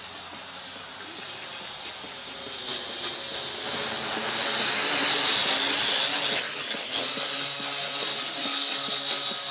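Syma X8C quadcopter's four propellers whirring steadily in flight, growing louder as it passes close by about halfway through, then easing off.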